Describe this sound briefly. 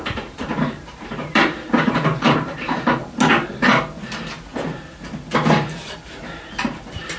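Wire cutters snipping fine wires inside a microwave's metal housing.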